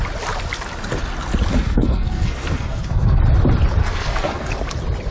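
Wind buffeting the microphone and water splashing against a kayak's hull as it moves through chop, a steady rushing noise with a few heavier low bumps from the waves.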